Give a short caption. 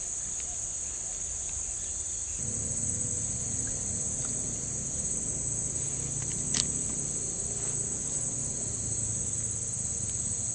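A steady, high-pitched chorus of insects shrilling without a break.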